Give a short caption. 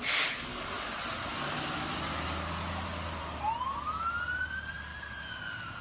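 Fire engine's diesel engine running as the truck pulls out and moves off.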